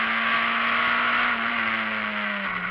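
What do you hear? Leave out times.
Rally car engine at racing revs, heard from inside the cabin, with tyre and road noise underneath. The revs stay high and drop briefly and climb back several times as the driver works through gears and corners.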